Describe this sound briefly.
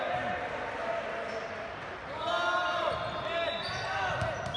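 Indoor volleyball game in an echoing gym: players shouting and cheering as a rally ends.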